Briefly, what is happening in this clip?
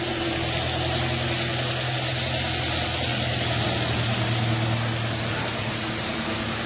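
Engine of a large emergency vehicle running steadily at low speed, under the steady hiss of heavy rain.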